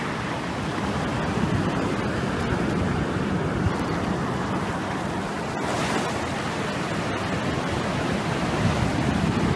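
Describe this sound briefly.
Ocean surf.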